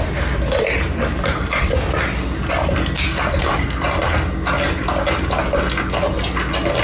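A pit bull-type dog chewing and tearing at a whole raw chicken: irregular wet smacking and crunching, many sharp mouth sounds in quick succession.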